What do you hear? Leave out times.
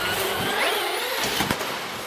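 Traxxas Hoss RC monster truck's electric motor whining and rising in pitch as it accelerates over concrete.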